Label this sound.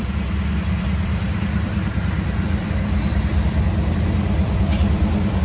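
diesel locomotive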